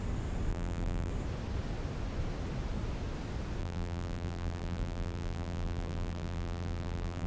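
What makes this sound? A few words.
pink noise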